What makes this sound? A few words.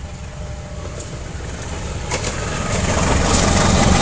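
diesel locomotive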